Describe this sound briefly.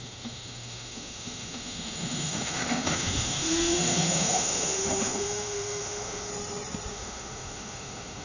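Razor electric dirt bike riding past, its chain-driven electric motor whining over a steady hiss of chain and tyres.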